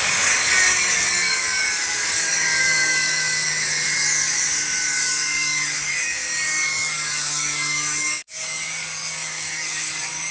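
Angle grinder with a cut-off disc cutting metal: a steady, high-pitched grinding over the motor's hum. It drops out briefly about two-thirds of the way through and stops near the end.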